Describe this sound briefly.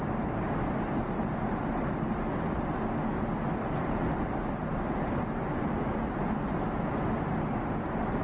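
Steady cabin noise of a Boeing 777-300ER in flight: engines and rushing air as one constant, even rush inside the cabin.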